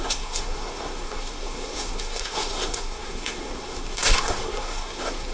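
Handling noise from a leather handbag's top handle: its protective plastic wrap crinkles and the gold metal clip hardware makes small clicks as the clip is worked onto the side of the bag. One sharper click-crackle comes about four seconds in.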